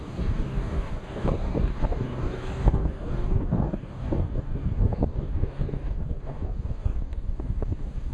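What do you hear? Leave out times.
Wind buffeting the microphone over the steady low drone of a small boat's outboard motor under way, with water noise along the hull.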